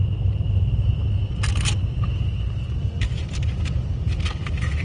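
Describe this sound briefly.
Crickets trilling steadily over a low rumble.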